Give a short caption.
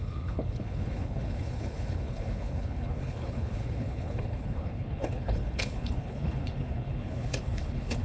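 Tokaido Shinkansen Nozomi running, heard inside the passenger cabin: a steady low rumble with a few short, sharp ticks.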